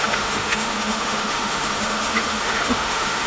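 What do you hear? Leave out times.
Charcoal pencil scratching and tapping on drawing paper in short, irregular sketching strokes. Faint, over a low steady hum.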